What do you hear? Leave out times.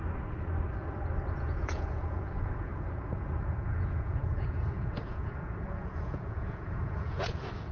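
Golf clubs striking balls on a driving range: several sharp cracks at irregular intervals.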